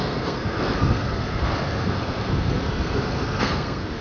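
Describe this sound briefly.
Fully loaded goods train of covered box wagons rolling through the station: a steady, loud rumble and clatter of wagon wheels on the rails.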